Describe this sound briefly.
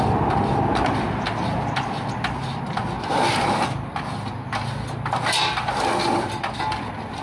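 Dogs rummaging among loose wooden boards and poles, giving irregular light knocks and scrapes of wood, with a few louder clatters, over a steady low background rumble.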